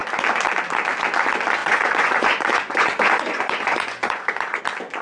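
Audience applauding, with individual hand claps audible, thinning out near the end.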